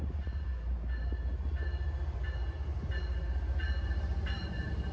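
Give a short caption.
A train running through, its low rumble growing louder.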